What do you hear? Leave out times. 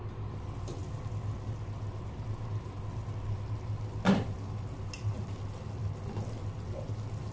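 Taro leaves simmering in coconut milk in a pot: a steady, soft bubbling over a low hum.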